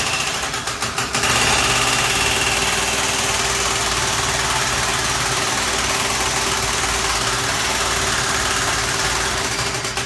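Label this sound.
hydraulic breaker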